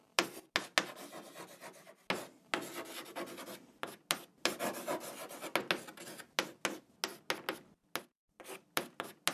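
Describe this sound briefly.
Chalk writing on a board: a rapid, irregular run of short scratchy strokes, with two brief pauses.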